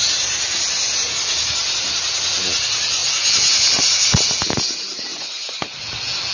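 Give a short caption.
Heavy rain hissing steadily, with a fishing reel's ratchet clicking now and then as sharp single clicks.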